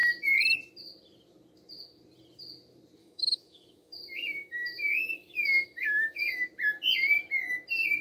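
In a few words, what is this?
thrush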